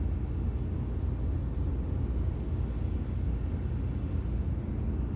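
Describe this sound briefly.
Steady low rumble of a boat's engine heard from aboard the moving vessel.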